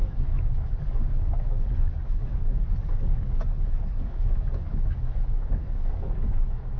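Steady low rumble inside the cabin of a Maruti Suzuki Ignis rolling slowly in reverse along a wet gravel track, with scattered light ticks of rain on the car.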